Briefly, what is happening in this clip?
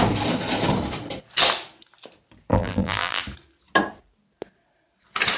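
Scraping and knocking from a storage cabinet being handled.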